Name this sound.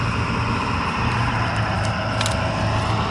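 car engine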